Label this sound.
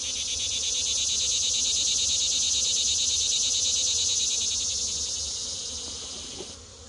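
cicada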